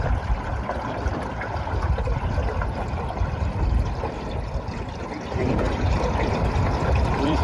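Water lapping and trickling against a small metal boat on choppy lake water, with a low rumble underneath; it grows a little louder about five and a half seconds in.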